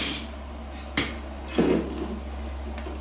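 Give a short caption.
Handling sounds as the picosecond laser handpiece and its hose are taken up: a rustle, a sharp click and a short knock with rustling, one after another, over the steady low hum of the laser unit's cooling fans.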